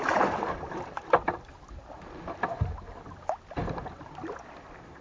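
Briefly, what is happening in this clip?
Shallow muddy river water rushing steadily through a riffle under a kayak.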